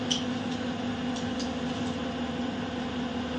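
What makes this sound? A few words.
hum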